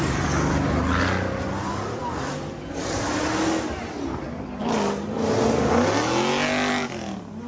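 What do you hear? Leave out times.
Supercars accelerating hard past one after another. Each engine revs up in a rising pitch that drops back at each gear change.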